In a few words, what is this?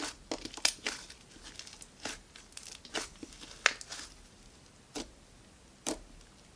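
slime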